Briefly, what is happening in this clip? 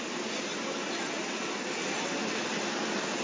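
Passenger coaches of a departing train rolling past close by.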